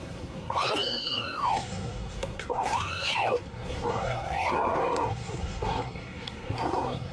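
Kitten giving about four short cries that rise and fall in pitch, one every second or two, while eating dry food from a bowl.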